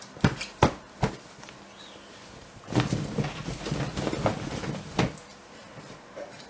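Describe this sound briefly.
Faux-fur rug being shaken out hard by hand to loosen crumbs.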